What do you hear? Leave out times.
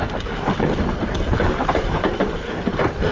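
Mountain bike descending a dirt trail.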